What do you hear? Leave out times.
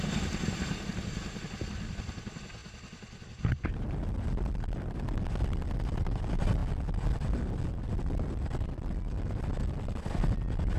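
Boeing CH-47 Chinook tandem-rotor helicopter close by: a steady high turbine whine over the rotor noise as it lifts off, fading as it flies away.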